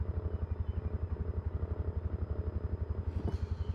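An engine idling with a steady, rapid, even low pulse.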